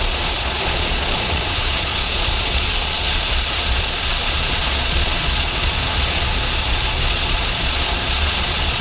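Motorcycle at steady highway speed heard from a helmet-mounted camera: a constant rush of wind over the microphone with a low drone from the engine and road underneath.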